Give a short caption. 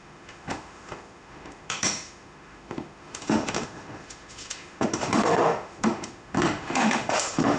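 Steel strapping tools working a steel band on a wooden crate.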